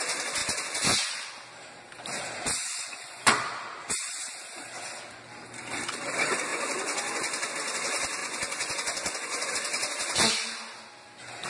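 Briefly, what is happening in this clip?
Automatic chain-link fence weaving machine running.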